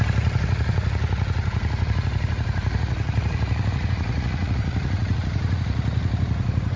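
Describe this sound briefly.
Ducati Monster 821's Testastretta L-twin engine idling steadily, with a fast, even exhaust pulse.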